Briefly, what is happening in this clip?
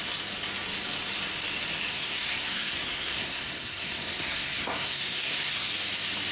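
Strips of raw chicken sizzling in hot olive oil in a frying pan. The sizzle grows steadily louder as more pieces go in, with a few brief clicks.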